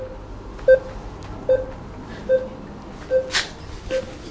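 Neurofeedback training software giving short reward beeps, six in a row about every 0.8 seconds. Each beep is operant-conditioning feedback that the brain is producing the trained activity. A brief burst of noise comes about three and a half seconds in.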